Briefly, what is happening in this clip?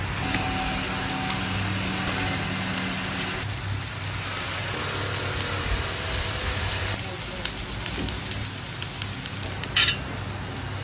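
Food sizzling quietly on a hot flat-top griddle, over a steady low hum, with a few sharp clicks.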